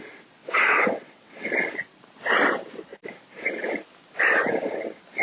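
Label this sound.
breathing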